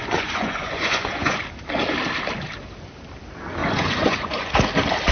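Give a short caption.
A moose wading into a pond.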